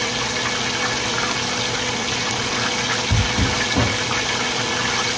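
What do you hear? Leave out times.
Hot cooking oil sizzling steadily in a frying pan, with a faint steady hum underneath.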